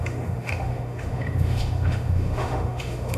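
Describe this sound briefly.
Close-miked eating of pork-and-rice soup: chewing, and metal spoons and chopsticks clicking against the bowls now and then, over a steady low hum.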